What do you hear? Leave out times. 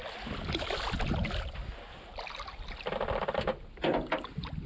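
A hooked largemouth bass splashing and thrashing at the surface beside a canoe as it is reeled in.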